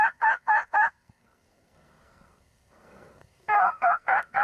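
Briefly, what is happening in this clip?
Turkey yelping.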